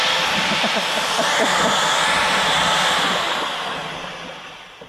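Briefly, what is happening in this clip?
Large electric drill with a mixing paddle running steadily as it stirs a big vat of pottery glaze.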